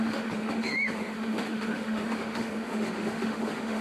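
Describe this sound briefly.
Open narrow-gauge passenger carriage running along the track: a steady rumble and rattle with light clicks over the rail joints and a steady low hum.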